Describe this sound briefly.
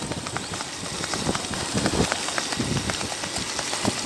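Hoofbeats of a horse moving at a quick gait on a dirt track: a rapid, uneven run of short thuds over a steady low rumble.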